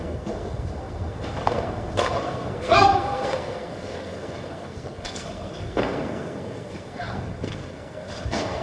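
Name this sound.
weightlifting hall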